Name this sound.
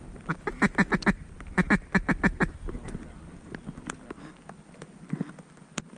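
duck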